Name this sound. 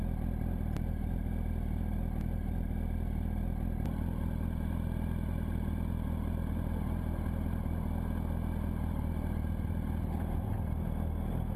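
motorcycle engine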